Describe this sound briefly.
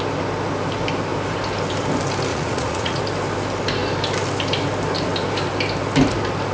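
Battered crayfish pieces deep-frying in a wok of hot oil: a steady sizzle with frequent small crackles and pops.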